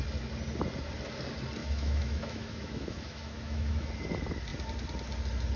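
Low, steady rumble and hum of a motor yacht's engines during docking, swelling louder about two seconds in, again at four seconds and near the end. Wind buffets the microphone.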